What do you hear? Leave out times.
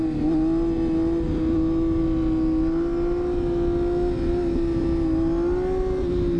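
Motorcycle engine running at a steady cruising speed under way.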